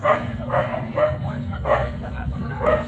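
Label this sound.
animal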